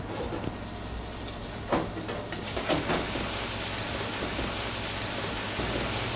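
Battered zucchini fries deep-frying in 350-degree peanut oil in an electric deep fryer: a steady bubbling sizzle. Two brief knocks come about two and three seconds in.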